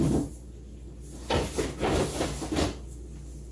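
A handful of short knocks and clunks from objects being handled: one sharp knock just after the start, then several more in quick succession between about one and two and a half seconds in.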